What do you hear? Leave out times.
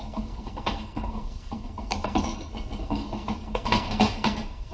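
Small battery-powered flip-switch lights being clicked on and set down one after another on a table: a run of irregular plastic clicks and knocks.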